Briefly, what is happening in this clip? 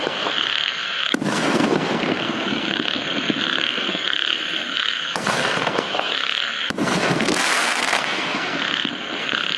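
5-inch reloadable canister firework shells fired one after another.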